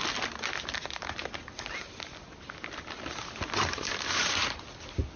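Thin plastic packaging bag crinkling and rustling in irregular crackles as folded clothes are handled in and around it. It is densest and loudest from about three and a half to four seconds in.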